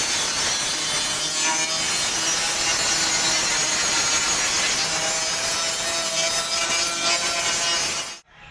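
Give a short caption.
Electric angle grinder grinding the steel body panel of a Kubota tractor, a steady loud grinding with a pitch that wavers as the disc bites into the metal.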